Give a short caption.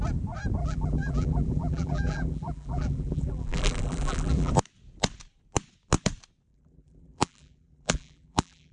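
Canada geese honking and clucking in quick, repeated calls over a low wind rumble on the microphone.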